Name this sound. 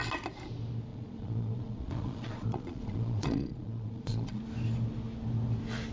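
stone slabs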